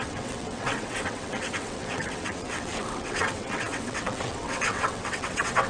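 Felt-tip pen writing on paper: faint, short scratchy strokes as a word is written out.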